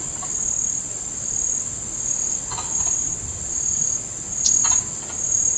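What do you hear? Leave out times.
Insect chorus of crickets.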